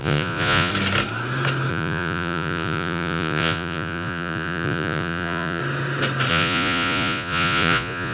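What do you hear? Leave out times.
Electric juicer motor running steadily while juicing fruit and vegetables.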